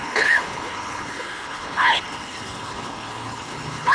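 Two short vocal sounds from people close by: a quick exclamation about half a second in and a brief high-pitched utterance about two seconds in, over a faint steady outdoor background.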